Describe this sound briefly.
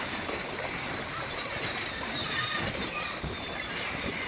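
Water splashing and churning as sea lions thrash and jostle at the surface, scrambling for fish scraps.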